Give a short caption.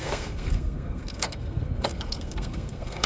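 A few faint clicks and knocks from gloved hands working the fuel-line quick-connect fittings and clips at a fuel filter under a truck, over a low background rumble.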